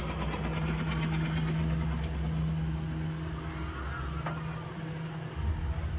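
Kiddie helicopter ride's drive machinery running with a steady low hum and drone as the ride turns.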